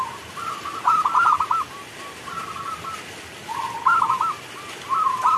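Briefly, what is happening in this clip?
Zebra dove cooing over and over.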